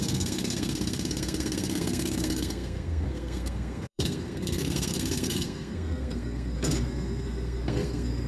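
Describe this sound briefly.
Tram running.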